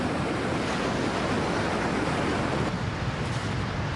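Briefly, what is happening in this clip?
Sea surf breaking on a sandy beach, a steady rush of waves, with wind on the microphone.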